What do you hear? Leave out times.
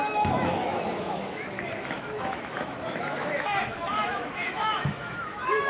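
Several voices shouting and talking over one another during a football match.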